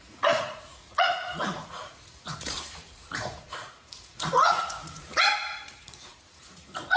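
A pug puppy barking in about nine short, sharp barks at irregular intervals. These are fearful alarm barks at an unfamiliar object.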